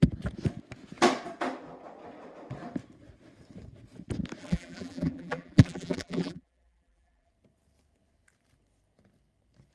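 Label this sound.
putty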